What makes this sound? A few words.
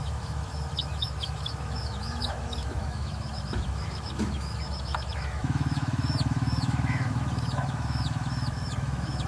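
chicken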